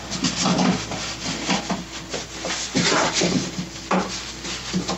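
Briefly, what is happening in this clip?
Fabric rustling and rubbing in irregular bursts as a stretch skirt is pulled onto and arranged on a mannequin.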